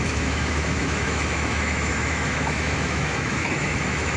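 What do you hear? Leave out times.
Pakistan Railways passenger train rolling slowly over station tracks: a steady rumble of the coaches on the rails with a constant low hum underneath.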